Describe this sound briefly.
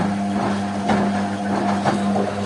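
Hotpoint Ariston and Rainford front-loading washing machines on a wash cycle: a steady drum-motor hum with clothes and water sloshing in the drums.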